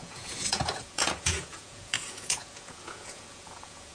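Light clicks and taps of wood and plastic on a tabletop, about five of them in the first two and a half seconds, as a wooden ice-lolly stick is pushed under a wooden stand to shim a plastic model boat hull.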